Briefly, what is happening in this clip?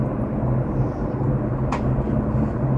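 Steady rumbling hum inside a moving cable-car gondola.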